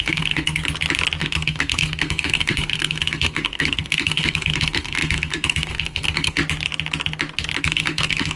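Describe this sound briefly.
Fast, continuous two-handed typing on a Kaze TKL custom mechanical keyboard: Ultraglide linear switches, lubed with 205g0 and filmed, in an X-ring-mounted polycarbonate plate, with ABS keycaps. A dense, unbroken run of keystrokes with no pauses.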